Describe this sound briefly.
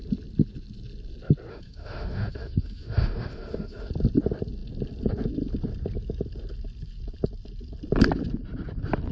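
Muffled underwater noise picked up by an action camera in its housing while a diver handles a speargun: a constant low rumble scattered with small clicks and knocks.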